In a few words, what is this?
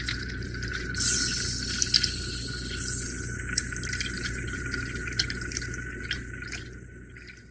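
water tap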